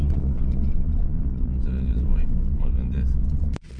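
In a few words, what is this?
car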